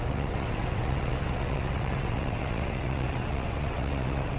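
Virdi thresher running empty on a test, driven by a Mahindra 575 DI tractor at steady speed: an even low engine hum under the constant whir of the turning drum, fan and belts.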